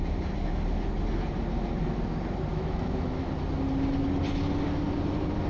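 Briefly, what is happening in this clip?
A 1998 Jelcz 120M city bus under way, heard from inside the passenger saloon.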